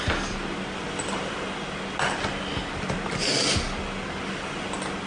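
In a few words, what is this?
mouse click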